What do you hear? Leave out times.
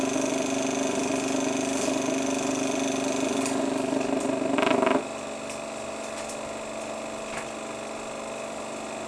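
Steady mechanical motor hum with several steady tones, like an 8mm film projector running.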